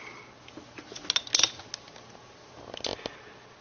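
A few faint clicks in two small clusters, one between one and two seconds in and another about three seconds in, over quiet room noise.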